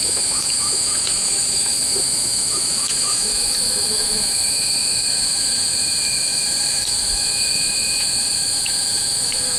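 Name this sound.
insects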